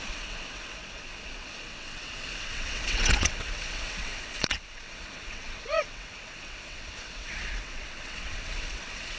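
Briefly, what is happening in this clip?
Whitewater rapid rushing around a kayak, with waves breaking and splashing over the boat. Several sharp splash hits stand out.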